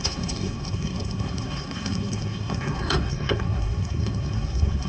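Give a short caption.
Water from a garden hose running and trickling over a freshly scaled red drum and a metal table, spilling off the table's edge, as the fish is rinsed of loose scales.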